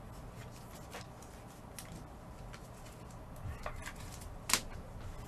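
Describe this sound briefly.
Trading cards being handled quietly, with a few sharp light clicks and snaps of card against card over faint room noise.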